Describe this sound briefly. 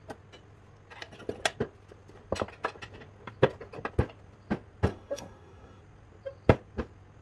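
Scattered knocks, clicks and short scrapes as a cast aluminium scooter transmission cover and metal parts are handled and set down on a hard work surface.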